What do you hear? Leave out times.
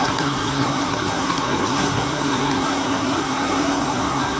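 Chana dal vadas deep-frying in hot oil, a steady sizzle over a low hum.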